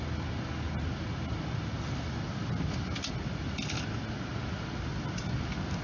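A car's engine idling, heard as a steady low rumble inside the cabin. About halfway through there are two sharp clicks, about half a second apart, as the driver moves the gear selector.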